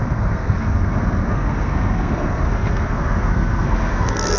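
Steady low rumble of road traffic, with a brief high buzz lasting about a second near the end.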